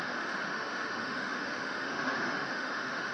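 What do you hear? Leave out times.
Shortwave radio receiver audio from the Twente WebSDR tuned to 5.5 MHz.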